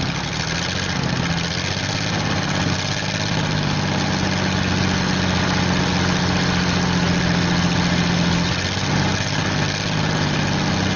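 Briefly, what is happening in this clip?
Chrysler industrial 218 flathead six in a Worthington tractor idling steadily, revived after sitting for decades and now firing on all six cylinders. It has some rattle, which the owner puts down to a bad water pump.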